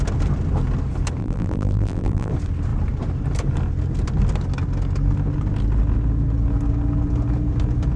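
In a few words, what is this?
rain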